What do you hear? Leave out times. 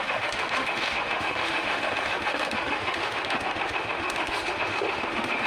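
Small engine of a motorized outrigger fishing boat (bangka) running steadily under way, a fast, even mechanical rattle.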